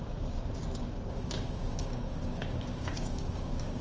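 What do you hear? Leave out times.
A run of light, irregular clicks from small metal implements.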